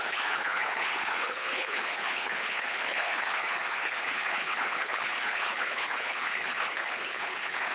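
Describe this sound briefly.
Theatre audience applauding steadily, a dense even clapping, with a few voices calling out over it.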